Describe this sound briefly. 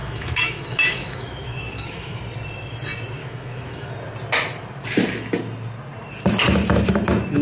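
Raw fish steaks being rubbed with a wet masala marinade in a steel plate by hand.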